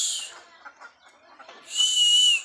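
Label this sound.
whistle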